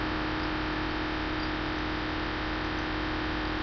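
Steady low hiss with a faint, steady electrical hum: the recording's background noise with no other sound.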